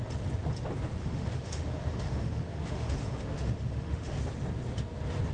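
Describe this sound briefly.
Tram running along the rails, heard from inside the car.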